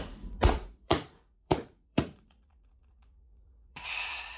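Five sharp plastic clacks about half a second apart as a First Strike paintball pistol and its Grimburg 12-gram CO2 magazine are handled, the magazine being stiff and hard to click in. A short hiss follows near the end.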